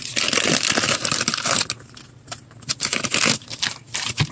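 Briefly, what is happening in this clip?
Thin clear plastic packaging bags crinkling and rustling in irregular bursts as small items are handled and slipped into them.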